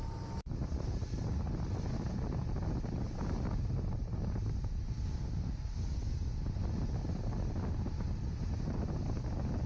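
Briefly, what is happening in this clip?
Sea Fox cuddy cabin boat running at speed: steady engine and hull noise with the rush of wake and spray, and wind buffeting the microphone.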